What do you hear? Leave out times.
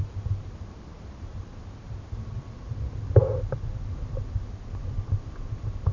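Steady low rumbling noise on the camera microphone.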